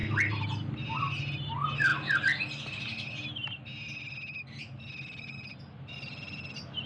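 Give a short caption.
Javan banded pitta nestlings squawking and chirping as they beg for food while being hand-fed.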